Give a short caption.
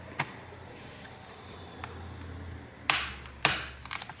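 Plastic clicks and snaps as the keyboard of an Acer Aspire One netbook is pried loose with a thin tool pushing in its retaining tabs.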